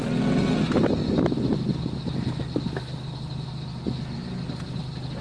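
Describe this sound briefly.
Off-road Jeep's engine running at low revs as it crawls back down a rocky slope and pulls onto flat ground, with a steady low hum and a few rises and falls in pitch.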